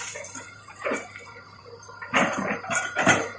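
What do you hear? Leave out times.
Crawler excavator working its bucket through piled felled branches and brush.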